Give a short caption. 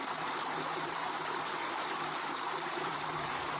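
Shallow creek running over rocks: a steady, even trickling and burbling of water.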